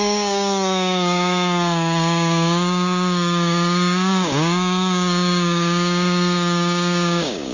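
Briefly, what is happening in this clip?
Two-stroke chainsaw, newly built and still being broken in, bucking a Douglas fir log.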